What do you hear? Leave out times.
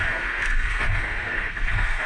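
Skis scraping and sliding over firm, tracked snow on a fast descent, with wind buffeting the microphone.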